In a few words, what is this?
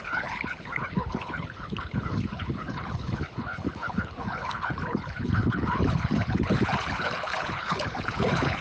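goose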